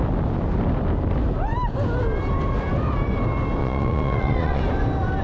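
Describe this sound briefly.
Roller coaster ride: wind rushes loudly over the microphone as the train runs.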